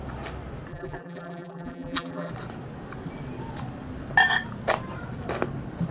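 Eating at a table by hand: a few soft clicks, and about four seconds in one ringing clink of a plate or dish being touched, over a steady background hum.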